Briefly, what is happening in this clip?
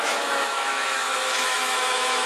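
Engines of several mini late model dirt-track race cars running hard together, a steady layered drone of many engine notes at once.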